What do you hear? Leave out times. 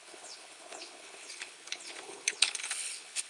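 Snail shells clicking and knocking against each other and the metal tray as they are handled.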